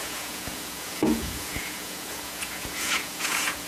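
A cardboard album box and its outer sleeve being handled on a wooden table. There is a sharp knock about a second in, then a stretch of cardboard sliding and rubbing as the sleeve comes off, and a light tap near the end.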